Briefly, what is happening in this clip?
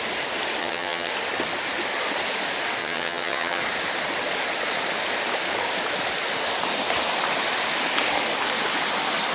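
Minnehaha Creek rushing over shallow rapids, a steady even water noise, with a few faint clicks here and there.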